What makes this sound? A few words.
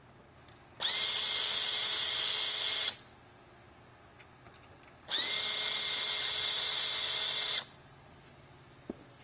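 cordless drill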